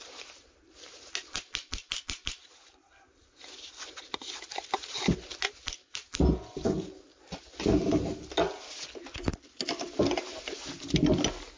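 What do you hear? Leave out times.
Metal tools and alternator parts clinking and clattering as the alternator is worked on by hand.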